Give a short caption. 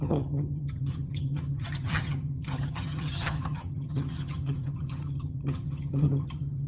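Crisp tortilla chips being bitten and chewed close to the microphone: irregular crunches one after another, over a steady low hum.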